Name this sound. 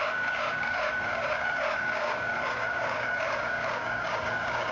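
pipe beveling machine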